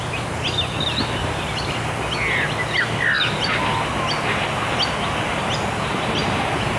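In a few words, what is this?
birds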